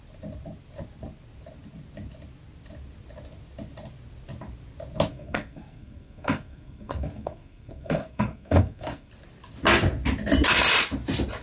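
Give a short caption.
Lock picking on a Miwa DS lock cylinder held in a vise: faint, scattered metal clicks of the pick and tension wrench on the pins, growing louder and more frequent as the lock is opened.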